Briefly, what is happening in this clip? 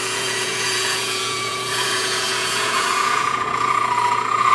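Bandsaw running with a steady motor hum, its blade cutting through a wooden board along curved lines to remove the waste.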